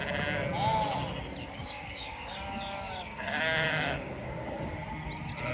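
A flock of sheep bleating, many calls overlapping, some low and some much higher.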